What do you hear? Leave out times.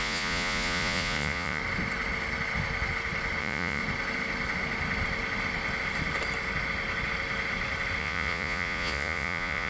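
Steady motor whine from the RC dump trailer's tipping mechanism as the bed holds raised and dirt slides out, with wind rumbling on the microphone.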